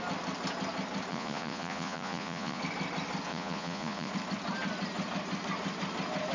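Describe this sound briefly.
Small locomotive engine running at a steady, quick, even beat.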